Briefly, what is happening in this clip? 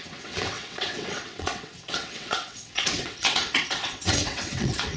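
Wolf pup rummaging in a pop-up fabric ball pit: small plastic balls rattle and knock together and the fabric cube rustles and scrapes, in irregular bursts.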